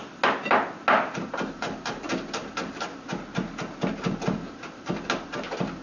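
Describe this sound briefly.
Chef's knife chopping cut cherry tomatoes on a plastic cutting board.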